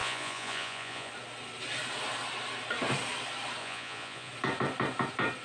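Ground pork and bacon frying in a stainless steel pot, a steady sizzle with the scrape of a wooden spoon stirring. Near the end the spoon knocks four times in quick succession on the pot, which rings briefly.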